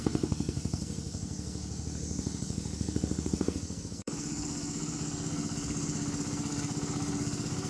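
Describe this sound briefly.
Single-cylinder diesel engine of an i-taen, a Thai homemade farm vehicle, chugging steadily with a fast, even putt-putt as it drives along.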